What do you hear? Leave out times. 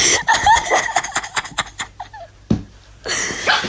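A person laughing hard in repeated bursts.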